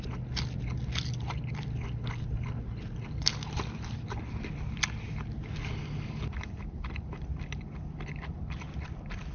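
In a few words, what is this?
eating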